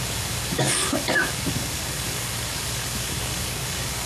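A person coughing twice in quick succession about a second in, over a low steady room hum.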